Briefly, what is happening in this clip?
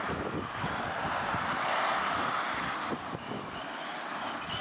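Tamiya Gravel Hound electric RC buggy driving laps on asphalt: the high motor whine and tyre hiss swell each time it passes close and fade as it pulls away, with the pitch of the whine rising and falling as the throttle changes.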